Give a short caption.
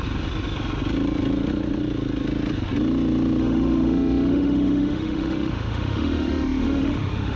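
KTM enduro dirt bike engine running on a trail ride, its pitch rising and falling as the throttle is opened and closed.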